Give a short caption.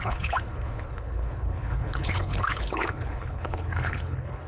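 Water splashing and sloshing in a bucket as a hand scoops out small fish, with small splashes as the fish are tossed into a pond. It comes in several short bursts.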